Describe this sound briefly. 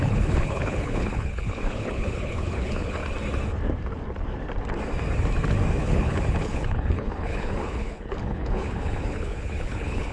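Mountain bike ridden fast along a dirt singletrack: wind rushing over the camera microphone and tyres rolling on packed dirt, with occasional knocks from bumps.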